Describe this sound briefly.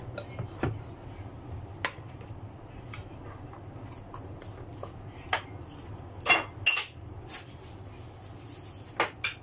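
Metal spoon clinking and scraping against a ceramic mixing bowl, with scattered short clinks and knocks of kitchen things being handled.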